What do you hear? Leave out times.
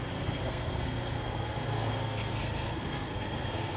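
Honda CB223S's air-cooled single-cylinder four-stroke engine running while the bike is ridden, its note rising and falling as the throttle and speed change.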